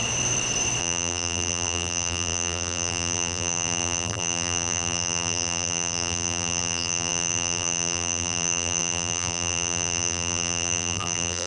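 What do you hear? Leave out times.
Crickets trilling steadily at two high pitches over a low steady hum.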